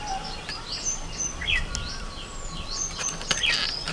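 Small birds chirping repeatedly, many quick high chirps with a few whistled notes among them, and a few faint clicks.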